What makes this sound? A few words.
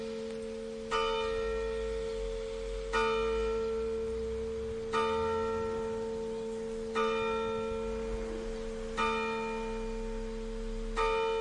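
church bell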